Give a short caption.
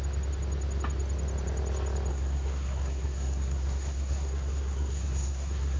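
Nissan 4x4's engine idling steadily, a constant low rumble.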